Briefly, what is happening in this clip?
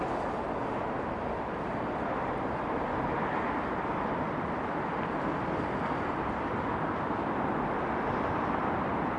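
Train running at the station: a steady rumble that dips briefly.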